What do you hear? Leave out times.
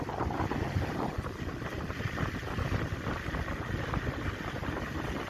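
Steady rush of a moving vehicle's road and tyre noise on a wet, slushy road, mixed with wind on the microphone.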